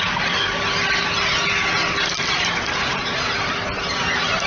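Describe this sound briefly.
A dense din of shrill squealing calls from animals in a tropical zoo house, running on without a break.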